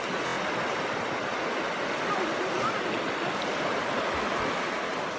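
Steady, even rush of a swollen river running high and fast after rain, churning over shallow rapids.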